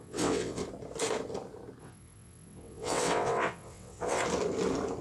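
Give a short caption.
Tabletop foosball game in play: quick clattering clicks of the ball being struck by the players' figures and the rods knocking, in several short clusters with brief pauses between.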